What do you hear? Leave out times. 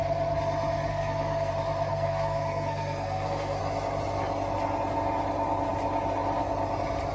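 Stainless-steel circular vibrating sieve (Dalton) running: a steady mechanical hum from its vibration motor, with a steady higher-pitched tone over it.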